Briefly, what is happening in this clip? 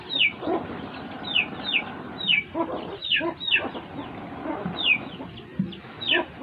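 Milk squirting in short jets into a steel pail as a cow is milked by hand.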